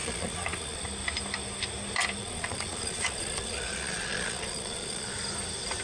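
A few faint, scattered metal clicks and taps as a mounting bolt is handled and set into a new serpentine belt tensioner, the sharpest about two seconds in. Behind them runs a steady, high chirring of crickets.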